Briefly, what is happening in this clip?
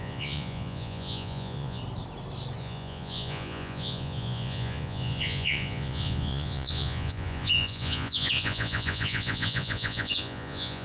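Several birds chirping and calling. Bursts of fast repeated notes come through.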